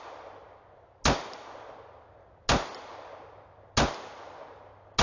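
Glock 26 9mm pistol firing four single shots, about one every 1.3 seconds, each sharp report followed by a fading echo.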